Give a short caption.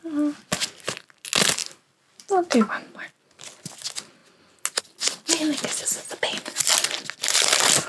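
Adhesive bandages being unwrapped by gloved hands: paper wrappers tearing and crinkling and backing strips peeling off, in quick crackly strokes.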